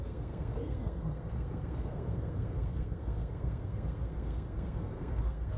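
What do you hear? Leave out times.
Subway train in motion, heard from inside the front car: a steady, loud rumble of wheels on rails that holds level throughout as the train runs from the tunnel into a station.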